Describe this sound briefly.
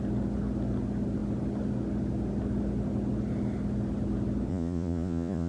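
A steady low hum over faint background noise.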